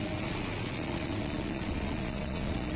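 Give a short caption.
Steady running of a mobile trommel screen and wheel loader, with wood chips tumbling in the turning drum and pouring off the conveyor.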